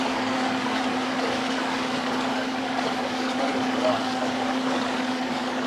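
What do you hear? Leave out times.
Boat engine running at a steady low speed, a constant hum over a steady wash of water along the hull.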